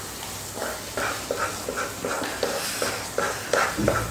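Wooden spatula stirring and slapping thick banana halwa in a kadai: sticky squelches about three times a second, with a duller thud about four seconds in. The halwa has thickened enough to come away from the pan, the sign that it is done.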